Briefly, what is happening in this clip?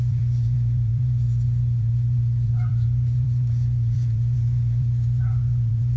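A steady low hum throughout.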